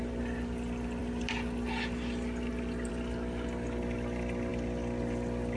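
Reef aquarium water circulating, a steady pump hum with a trickle of moving water, broken by one sharp click about one and a half seconds in.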